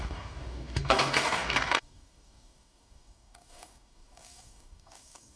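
Armature wire clinking and scraping as it is worked with wire cutters to clip it, with a louder rasp for about a second before the sound cuts off abruptly. After that come only a few faint ticks.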